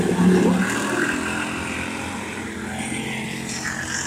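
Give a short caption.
Hobby stock race cars' engines running laps around a dirt oval, heard from the grandstand.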